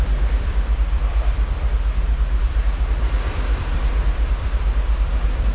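The Holland America Koningsdam cruise ship under way, heard from its stern: a steady low rumble with a fast, even throb over a rushing hiss of wake water and air.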